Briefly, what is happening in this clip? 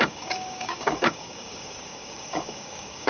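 A handful of sharp knocks and clacks at irregular intervals, four louder than the rest.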